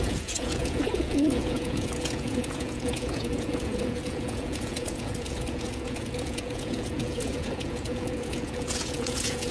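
A flock of rock pigeons feeding close together. One bird gives a loud coo about a second in, over faint clicks of beaks pecking grain and a faint steady hum.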